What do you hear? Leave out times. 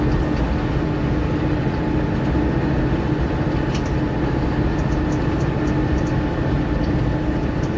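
Mercedes-Benz Citaro O530 bus heard from on board, its diesel engine and drivetrain running steadily under way with a steady drone and whine and faint rattles.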